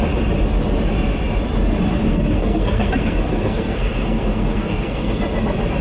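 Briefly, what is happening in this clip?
Freight train passing close by.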